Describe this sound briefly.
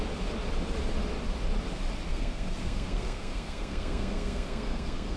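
Wind buffeting the microphone and water rushing past a small boat's hull as it runs across open water.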